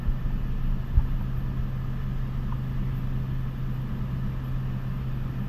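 Steady low hum of refrigeration machinery in a dairy cooler, with faint rustling and a light knock from paper-pulp egg cartons being handled.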